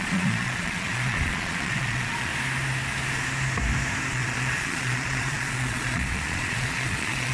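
Rotary veneer peeling line running: a steady hum and hiss from its electric motors and conveyor rollers, with a few faint low knocks.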